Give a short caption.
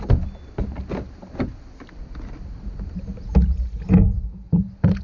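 Double-bladed kayak paddle strokes in calm water: repeated dipping splashes and drips, with scattered sharp knocks.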